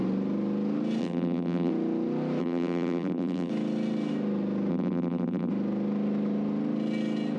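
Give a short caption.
Toyota 1UZ-FE V8 running on a test stand on a Link Fury ECU with a made-up base map, which the tuner reckons is a little lean. The revs rise and fall as the throttle is worked by hand for the first two-thirds.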